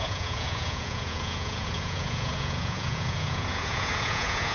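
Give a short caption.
Heavy lorries' diesel engines running as they roll slowly past, hauling boats on low trailers.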